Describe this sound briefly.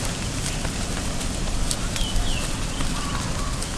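A low, uneven rumble with soft handling sounds of hands squeezing and kneading a damp mash of potato and shredded chicken, and a few short bird chirps.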